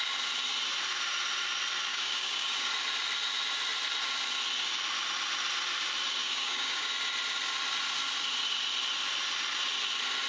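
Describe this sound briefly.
2x72 belt grinder running with a slab of D2 tool steel held flat against the belt on the platen: a steady grinding hiss of steel on the abrasive belt, without a break. The belt is kept wet by a water-cooling feed.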